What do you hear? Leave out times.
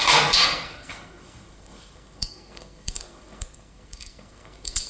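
Keys jangling and metal clinking as a lock is worked at a barred jail-cell door.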